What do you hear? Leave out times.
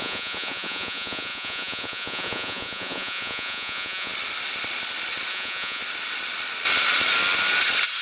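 Compressed-air blow gun hissing steadily as its jet spins an apple in a cupped hand.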